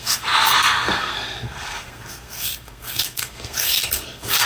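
Hand scissors cutting through a ponytail of hair: a stretch of rough cutting noise lasting over a second, then a few sharp clicks of the blades.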